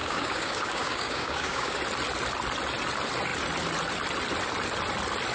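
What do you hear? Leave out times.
Small backyard rock waterfall: water trickling and splashing steadily over stacked stones into a shallow pebble bed.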